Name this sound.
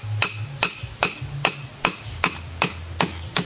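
wood knocking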